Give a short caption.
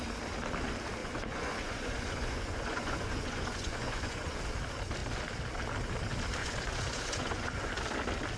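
Wind rushing over an action camera's microphone as a mountain bike rides fast down dirt singletrack, with the rumble of knobby tyres on the dirt and occasional rattles from the bike.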